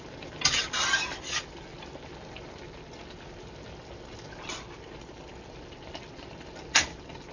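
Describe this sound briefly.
Wooden spatula stirring a pot of pinakbet vegetables in a stainless steel pot, with irregular scrapes and knocks against the pot in several short bursts. Under them runs a steady low sizzle of the cooking vegetables.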